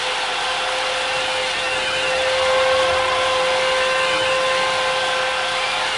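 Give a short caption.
Large arena crowd roaring, a steady wash of noise.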